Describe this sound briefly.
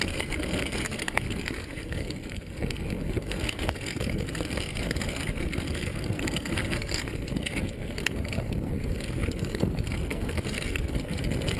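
Wind buffeting the microphone and a downhill mountain bike's tyres rolling over a dirt trail, with scattered knocks and rattles from the bike over bumps.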